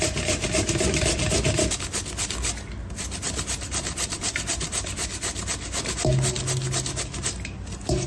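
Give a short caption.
Hand food preparation for dumplings.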